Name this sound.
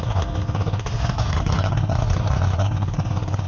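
car engine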